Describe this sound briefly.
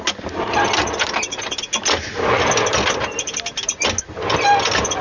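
Coal forge being blown while steel heats in it: the whir and rattle of its small lever-worked blower fan, with many small metallic clinks and crackles of coal and iron throughout.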